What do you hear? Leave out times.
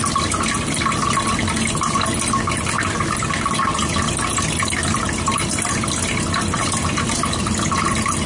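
Aquarium filter running: a steady trickle and splash of water falling back into the tank, with a crackle of small drips throughout.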